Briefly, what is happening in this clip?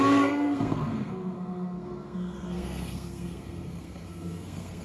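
A sports car's engine accelerating hard.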